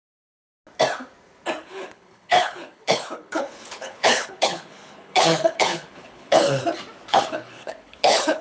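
A person coughing over and over: a long run of short, sharp coughs, about one or two a second, starting about half a second in.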